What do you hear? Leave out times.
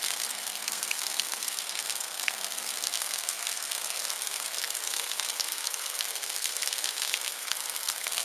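Thunderstorm rain falling steadily on grass and pavement.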